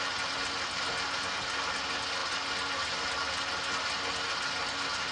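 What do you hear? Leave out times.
Motor of an enMotion automatic paper towel dispenser running continuously, a steady mechanical hum with several held pitches that do not change.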